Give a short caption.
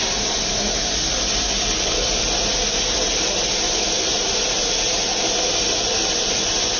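Class B1a No. 251 coal-fired steam locomotive hissing steadily with escaping steam.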